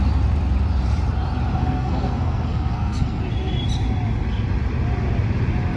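Roadside traffic: a low vehicle rumble fading away at the start, then a steady background of road noise with faint bird chirps. A short hiss comes near the end.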